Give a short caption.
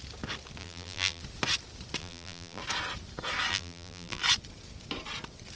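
Chopped onion scraped with a knife off a flexible plastic cutting board into a small frying pan on a wood-burning tent stove.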